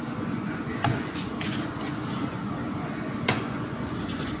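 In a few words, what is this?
kitten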